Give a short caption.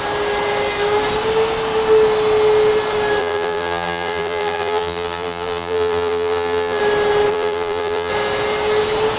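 DeWalt plunge router running at full speed with a steady high whine.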